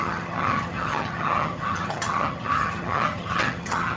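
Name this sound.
spoon stirring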